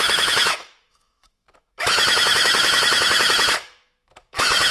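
Custom SCAR bullpup gel ball blaster firing on full auto in three bursts: one that stops just under a second in, a longer one of nearly two seconds starting about two seconds in, and a short one near the end. It is shooting at its normal power, about 230 to 250 FPS.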